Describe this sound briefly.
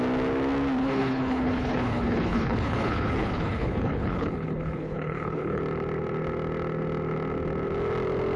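KTM RC390's single-cylinder four-stroke engine under hard riding on a track.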